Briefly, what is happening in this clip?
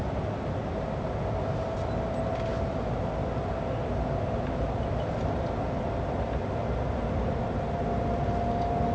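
Shanghai Maglev train accelerating at about 200 to 230 km/h, heard from inside the carriage: a steady rumble and rushing noise with a whine that slowly rises in pitch as it speeds up.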